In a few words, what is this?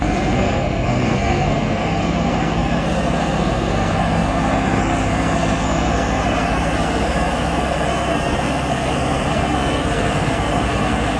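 tractor engine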